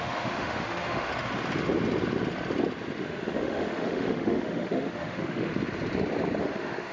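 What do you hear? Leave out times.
Kubota M6040SU tractor's diesel engine running steadily under load while it pulls a rotary cultivator through wet paddy mud.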